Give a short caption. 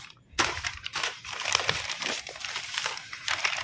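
Plastic bouquet wrapping sheet and spice sachets crinkling as they are handled.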